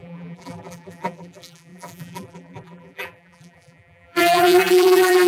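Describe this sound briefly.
A few light knocks and clicks from bar clamps and a wooden edging strip being handled and set.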